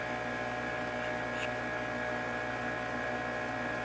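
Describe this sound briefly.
Electric motor of a shop-made thread-cutting jig on a wood lathe starting up.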